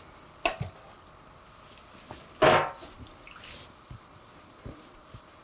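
A paintbrush loaded with an alcohol-based ink wash dabs wetly on a latex gut prop, with small squishy sounds. There is a louder, brief wet sound about two and a half seconds in.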